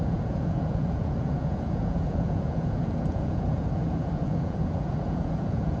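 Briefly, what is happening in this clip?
Cabin noise of a Boeing 757-232 on final approach, heard by the wing over its Pratt & Whitney PW2037 engine: a steady rumble of engine and airflow with a steady low hum.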